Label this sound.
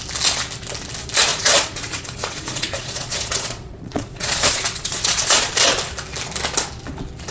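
card pack wrapper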